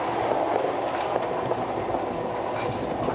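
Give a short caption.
Stadler KISS double-decker electric train running, heard from inside the carriage: a steady rumble of wheels on the track with a few light clicks.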